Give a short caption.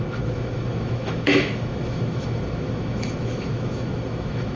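Wide flat brush stroking lightly over cold-pressed watercolor paper to soften a painted edge, in faint scratchy strokes over a low steady hum.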